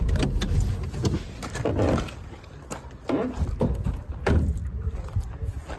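A car engine running, then cut off about a second in, followed by several clicks and knocks as the driver's door is opened and he climbs out.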